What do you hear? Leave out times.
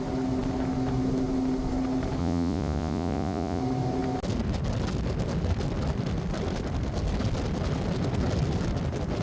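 Motorboat under way.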